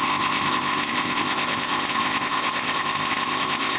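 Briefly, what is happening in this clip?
A drain-cleaning machine runs steadily with an even motor hum and a constant whine. It is clearing a grease clog from a sink drain line.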